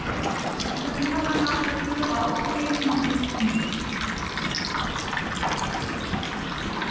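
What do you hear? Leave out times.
A thin stream of water from a stone wall fountain's spout trickling and splashing steadily into its basin.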